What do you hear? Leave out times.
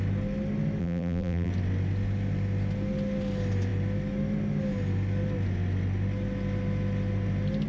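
Backhoe's diesel engine running steadily, heard from the operator's cab.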